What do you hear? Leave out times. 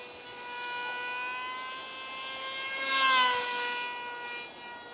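Ultra-micro RC flying wing's small electric motor and propeller whining in flight, a high steady tone whose pitch rises and falls with throttle. It swells louder several times.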